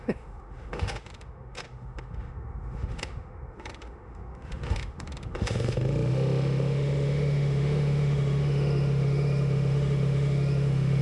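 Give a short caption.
2008 Yamaha YZ250F four-stroke single dirt bike being kick-started: several knocking kicks.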